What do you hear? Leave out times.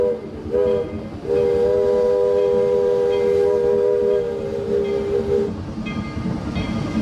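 Steam locomotive's chime whistle blowing a chord in four blasts, long, long, short, long, the pattern of a grade-crossing signal.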